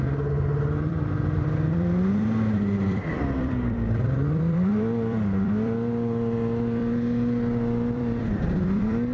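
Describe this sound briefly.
Yamaha snowmobile engine running under way.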